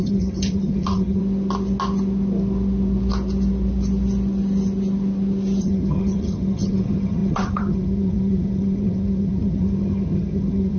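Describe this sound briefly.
Stirring stick clicking and tapping against a plastic cup of white acrylic paint as it is thinned: scattered light clicks.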